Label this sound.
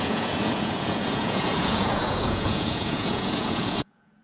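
blowtorch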